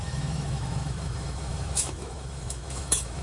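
Cardboard box being cut and worked open with scissors: a few short, sharp snips and scrapes about one and a half seconds in and near the end, over a steady low background rumble.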